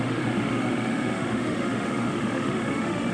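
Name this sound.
combine harvester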